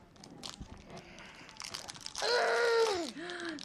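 A small plastic toy wrapper crinkles faintly as a child picks at it. About halfway through comes a loud, strained child's vocal sound that falls in pitch as she bites at the wrapper to tear it open, then softer falling voice sounds.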